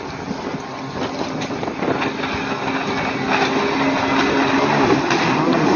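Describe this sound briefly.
Stand-up jet ski engine running as it skims the water.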